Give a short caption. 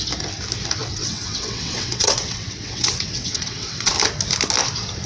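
Dog chewing and biting an empty instant-noodle cup: irregular crackling, crinkling and tearing of the cup, with sharp clicks scattered throughout.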